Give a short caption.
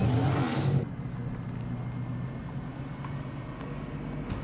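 Japanese sports cars (a Toyota MR2, a Subaru Impreza, a Mazda MX-5) pull away one after another, engines revving as they accelerate past at low speed.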